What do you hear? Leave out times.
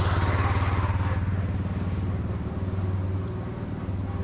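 Small truck with an aerial work platform driving slowly up and past.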